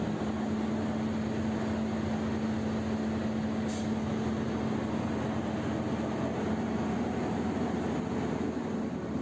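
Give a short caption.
Rotary water-well drilling rig running: a loud, steady heavy machinery drone from its engine and rotary drive.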